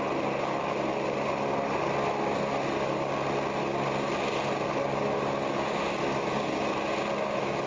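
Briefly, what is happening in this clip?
Helicopter running on the ground, a steady, unbroken engine and rotor sound.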